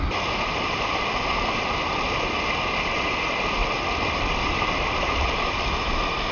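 Steady rushing of white water tumbling over rocks.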